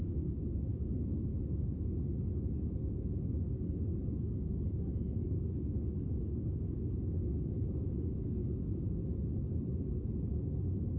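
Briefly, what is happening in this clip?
Steady low roar of an airliner's cabin noise: engines and airflow heard from inside the cabin, unchanging throughout.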